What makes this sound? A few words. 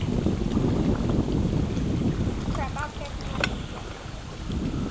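wind and waves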